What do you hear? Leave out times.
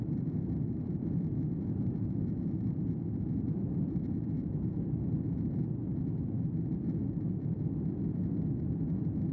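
Jet airliner cabin noise during the climb after takeoff: a steady low roar of engines and rushing air inside the cabin, with a few faint clicks.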